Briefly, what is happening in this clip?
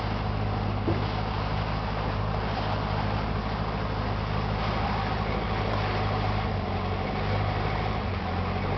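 Tourist boat's engine running loudly and steadily under a dense wash of noise.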